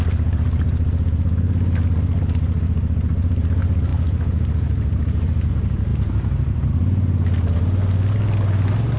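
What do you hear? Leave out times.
Polaris RZR 900 side-by-side engine running steadily while driving a rough dirt trail, its note shifting with the throttle a couple of times, with tyre, brush and wind noise over it.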